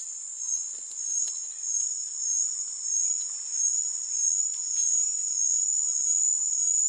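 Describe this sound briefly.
Insects droning.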